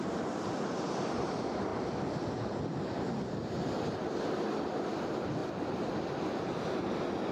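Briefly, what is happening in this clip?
Volcanic fumarole of the Solfatara crater venting steam with a loud, steady hiss.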